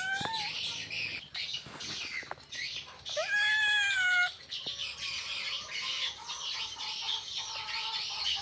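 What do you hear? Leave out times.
Domestic cat in heat calling.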